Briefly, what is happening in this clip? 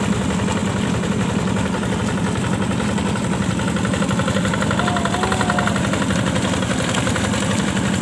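Single-cylinder diesel engine of a two-wheel hand tractor running steadily as it drags a levelling plank through a flooded rice paddy.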